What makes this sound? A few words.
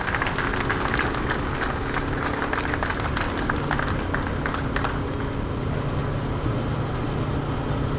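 crowd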